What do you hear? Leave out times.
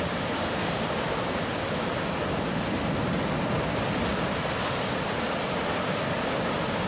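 Sea surf breaking and washing over the boulders at the foot of a rocky shoreline, a loud, steady rush of noise without breaks.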